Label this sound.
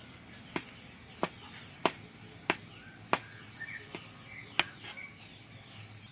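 knife chopping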